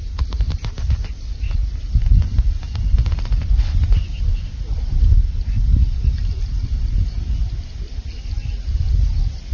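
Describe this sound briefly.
Wind buffeting the microphone beside open water: an uneven low rumble that rises and falls in gusts.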